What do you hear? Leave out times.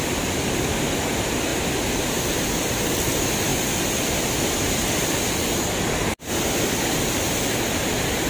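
Steady rushing of turbulent water churning white below a dam's outflow.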